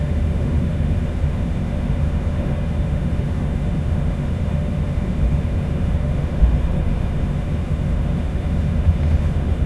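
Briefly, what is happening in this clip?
Steady electrical hum with a hiss of background noise, broken by a few faint clicks.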